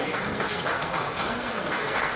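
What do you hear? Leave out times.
Players and spectators shouting in an echoing sports hall during a volleyball match.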